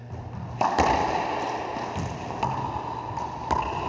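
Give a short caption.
Racquetball rally: the hard rubber ball struck by racquets and smacking off the court walls and floor, about half a dozen sharp hits.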